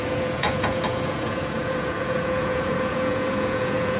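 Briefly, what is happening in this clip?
Cooling fan of a MultiPro MMA 120 IGBT inverter stick welder running at idle: a steady hum over a light whirring noise.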